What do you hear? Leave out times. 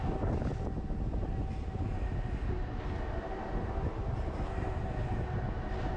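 Suspended swinging gondola ride car running along its overhead track: a steady, loud rumble with rattling from the wheels on the rail and a faint steady whine.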